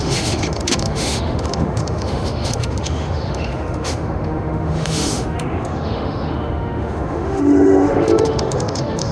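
Footsteps crackling through dry leaves and brush, over a steady low rumble, while small birds chirp now and then. A short low hum comes in about seven and a half seconds in.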